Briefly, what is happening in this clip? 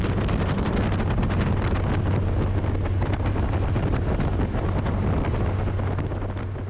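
High-speed ferry under way: a steady low engine drone with water rushing in the wake and wind on the microphone.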